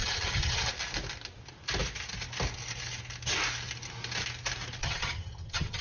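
A plastic meat-chopper tool scraping and tapping against a nonstick skillet as it breaks up raw ground sausage: irregular scrapes and clicks.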